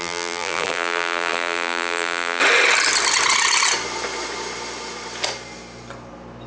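Drill press running with a twist drill boring into a metal bracket clamped in the drill press vise; the cutting noise is loud from about half a second in until about three and a half seconds in, then the motor runs on more quietly, with a short click near the end.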